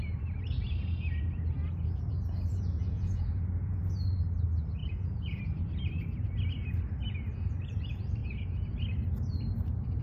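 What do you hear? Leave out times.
Small birds chirping and singing in short repeated phrases, over a steady low rumble of background noise.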